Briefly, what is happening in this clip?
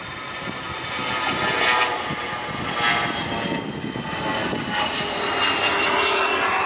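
Jet airliner engines.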